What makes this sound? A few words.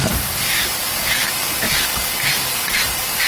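cat brush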